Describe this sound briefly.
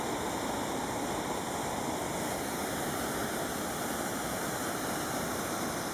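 Small waterfall pouring over a rock ledge into a pool, with the fast-flowing river below it: a steady rush of water.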